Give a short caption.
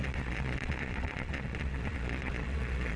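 Polaris RZR XP 1000 side-by-side driving on a gravel track: its parallel-twin engine running at a fairly steady pace, with wind noise on the microphone and a dense rattle of clicks from the tyres and gravel.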